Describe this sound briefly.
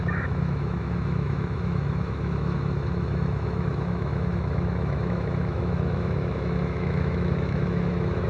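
Bell 407GX helicopter's four-blade rotor and turboshaft engine running.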